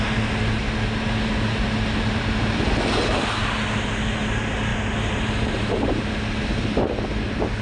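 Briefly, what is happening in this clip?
Steady road and engine noise heard inside a car cruising at highway speed, with a low drone throughout.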